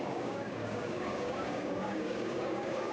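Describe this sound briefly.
Several Super Late Model dirt-track race cars' V8 engines running hard as the pack races around the oval. The engine noise swells and eases as the cars pass.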